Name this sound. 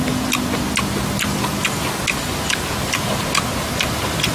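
ticking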